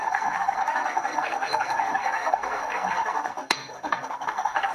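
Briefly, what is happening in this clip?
Granite pestle grinding rapidly round a granite mortar of hand sanitizer: a fast, continuous stone-on-stone scraping.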